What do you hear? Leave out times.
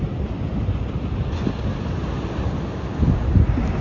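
Surf breaking and washing up a sandy beach.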